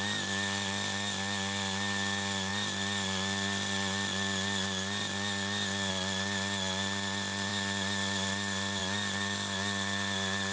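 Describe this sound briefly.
Small engine of a CY80 mini power tiller running steadily under load as its rotary tines till and weed soil. Its pitch wavers briefly a few times.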